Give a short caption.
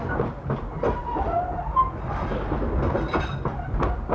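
Passenger train running through a rail yard.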